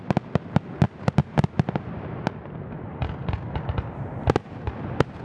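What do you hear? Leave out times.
Fireworks display going off.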